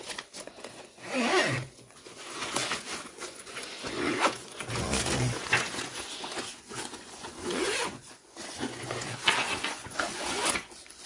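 Zippers on a fabric bicycle rack trunk bag being pulled open and shut in several separate short strokes, with the rustle of the bag's fabric as it is handled.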